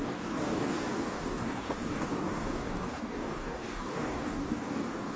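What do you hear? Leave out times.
Ocean surf and wind, a steady wash of breaking waves that rises and falls in slow surges, with a few faint clicks.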